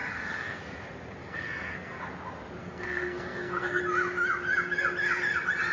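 Bird calls: short harsh caw-like notes, then a quick, wavering call over the last two seconds. A faint steady hum runs underneath from about halfway through.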